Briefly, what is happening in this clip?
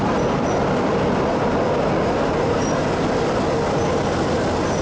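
CFR class 80 diesel-hydraulic shunting locomotive running steadily as it moves slowly along the track.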